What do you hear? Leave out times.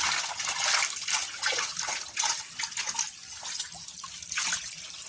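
Shallow pond water splashing and trickling as tilapia are scooped with a hand net, with irregular splashes throughout.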